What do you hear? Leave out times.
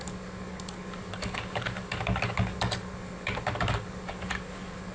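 Typing on a computer keyboard: several bursts of keystrokes with pauses between them.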